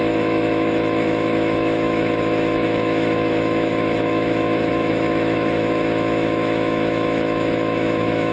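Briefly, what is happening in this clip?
Honda CRF1000L Africa Twin's 998 cc parallel-twin engine running steadily while riding at highway speed, heard from on the bike.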